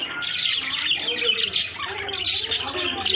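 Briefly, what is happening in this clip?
A flock of budgerigars chattering and chirping, many short overlapping calls at once in a continuous warble.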